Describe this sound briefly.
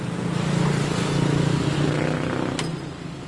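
Road traffic: motor vehicles passing close by one after another, their engines swelling and fading.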